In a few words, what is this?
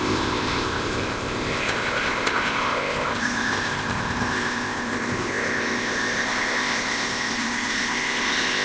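snowblower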